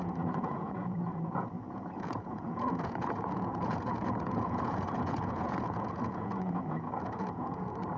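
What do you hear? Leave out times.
ATV engine running under way, its pitch rising and falling with the throttle, with scattered knocks and rattles from the bumpy trail.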